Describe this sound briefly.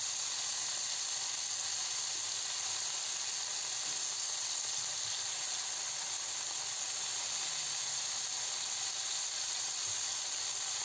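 Chicken pieces sizzling in hot olive oil in a frying pan as they brown, a steady, even hiss.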